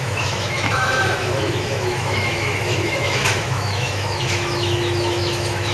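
Birds chirping in quick, short calls, over a steady low hum.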